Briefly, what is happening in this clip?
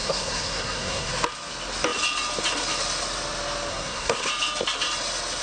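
Tractor-mounted three-point-hitch post driver hammering a wooden fence post into the ground.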